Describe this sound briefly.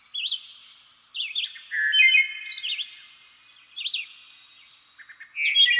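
Birds chirping.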